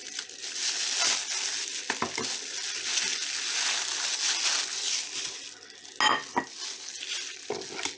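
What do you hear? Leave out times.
Thin plastic food bag crinkling and rustling as it is cut open with a kitchen knife and peeled off a piece of marinated salo, with a few sharp taps along the way.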